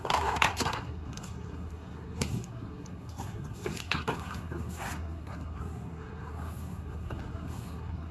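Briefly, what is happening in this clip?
Scattered plastic clicks, clacks and scrapes as a Boston Terrier puppy noses and paws the bone-shaped blocks of an Outward Hound Nina Ottosson Level 1 treat puzzle and chews.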